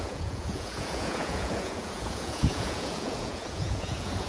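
Wind buffeting the microphone, with small waves lapping against the lakeshore. One brief low thump about two and a half seconds in.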